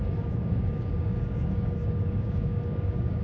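Steady cabin noise inside an Airbus A321 in flight: a deep, even rumble of engines and airflow, with a steady hum and a fainter higher whine running through it.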